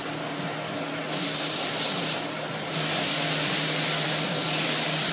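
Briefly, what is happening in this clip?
Compressed-air paint spray gun laying down clear coat.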